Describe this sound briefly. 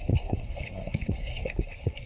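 Underwater sound during a free-dive over a coral reef.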